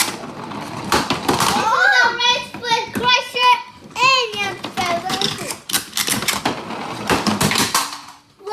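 Rapid clicking of toy cars' plastic wind-up mechanisms as they are pressed and pushed along a wooden tabletop to rev them up. A child's high-pitched voice joins in the middle and again near the end.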